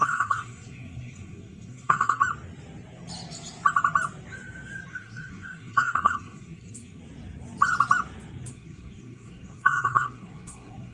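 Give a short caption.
Caged zebra dove (perkutut) cooing.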